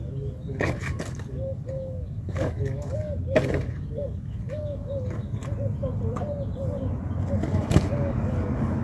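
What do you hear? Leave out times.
Light clicks and taps of metal tongs and a small cardboard mini bin being handled on concrete.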